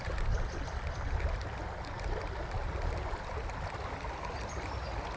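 Steady rushing of a shallow river flowing over rocks and riffles, the water running high, with a low rumble underneath.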